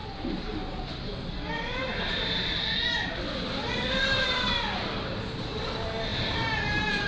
Home Plus, Gimhae-si - Crying children
At the mall, Crying children